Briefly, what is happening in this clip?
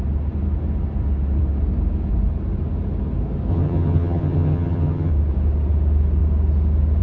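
Road and engine noise of a moving car heard from inside the cabin: a steady low rumble.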